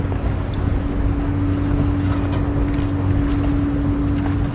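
A boat's motor running steadily: a constant hum over a low rumble, with some background noise.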